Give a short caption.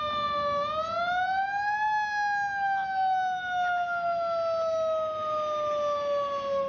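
Fire apparatus mechanical siren winding up quickly and coasting down slowly in pitch, over and over.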